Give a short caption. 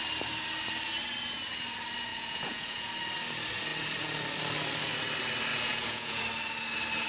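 Double Horse 9053 toy RC helicopter's electric motor and rotors running in flight: a high-pitched whine that shifts up and down in pitch with the throttle.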